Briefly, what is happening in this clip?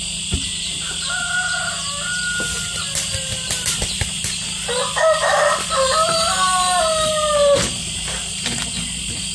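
Rooster crowing.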